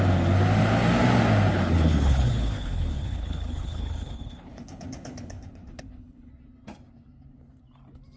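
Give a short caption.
Small pickup truck engine revving up and down as the truck drives over muddy ground, in two surges.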